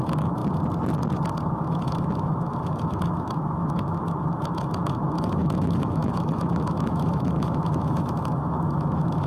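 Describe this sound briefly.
Ford Mondeo Mk3 heard from inside the cabin: steady engine and road noise from the car on the move.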